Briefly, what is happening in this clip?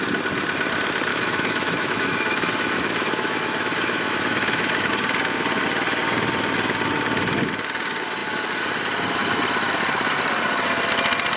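Single-cylinder diesel engine of a two-wheel walking tractor running steadily with a fast diesel knock, working under load as it hauls a loaded trailer through mud.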